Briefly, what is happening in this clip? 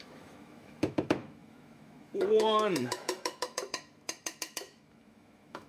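A measuring cup and utensils clinking and knocking on a plastic flour container as flour is scooped out.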